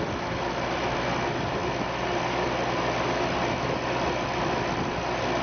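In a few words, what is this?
tractor engine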